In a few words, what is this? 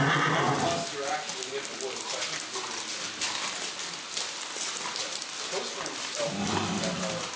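horse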